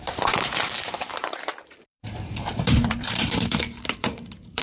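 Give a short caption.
Car tyre rolling over plastic cups packed with crunchy puffed snacks, crackling and crunching them flat.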